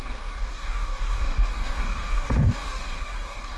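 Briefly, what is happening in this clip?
River rapids rushing around a kayak, with several short dull thumps.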